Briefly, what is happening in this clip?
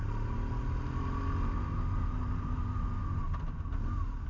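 BMW R1150GS Adventure's boxer twin engine running steadily under way, with a low rumble, mixed with wind and road noise on the bike-mounted microphone.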